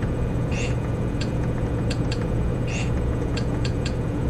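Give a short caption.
Scattered faint clicks of buttons being pressed to move through on-screen menus, with three short soft swishes between them, over a low steady hum.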